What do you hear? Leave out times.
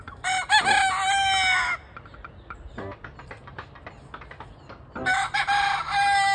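Two-month-old Leghorn cockerels crowing.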